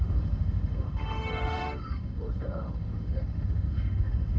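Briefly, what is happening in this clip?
Low rumble of a car's engine and road noise heard from inside the cabin while driving in town traffic.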